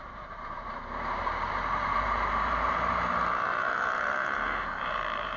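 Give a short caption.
Motorcycle engine and road noise while riding in traffic.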